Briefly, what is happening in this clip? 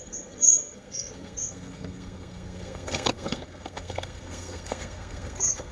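ONYX RCR electric bike's disc brakes squealing in a string of short, high-pitched squeals while riding downhill on a rough dirt trail, over a steady low rumble.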